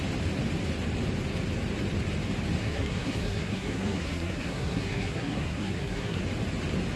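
Camper van driving on a wet road, heard from inside the cab: a steady low rumble of engine and tyre noise.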